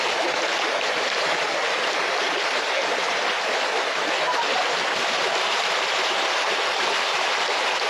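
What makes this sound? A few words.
stream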